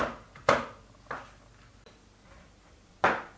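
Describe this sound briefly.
Knife chopping walnuts on a bamboo cutting board.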